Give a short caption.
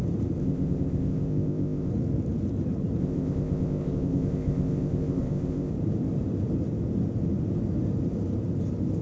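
Steady cabin roar of an Airbus A320 in its climb after take-off: engine and rushing-air noise, deep and even throughout.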